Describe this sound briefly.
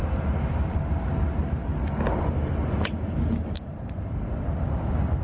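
Steady low rumble of a Shinkansen train running, heard from inside the passenger car.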